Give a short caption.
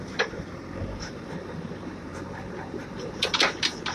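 JCB backhoe loader working.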